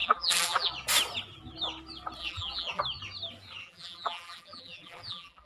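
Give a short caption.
Chicks peeping continually in short falling chirps, with a hen clucking.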